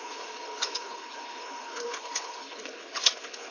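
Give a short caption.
Packages and plastic containers clicking and knocking as food is put back into an open refrigerator.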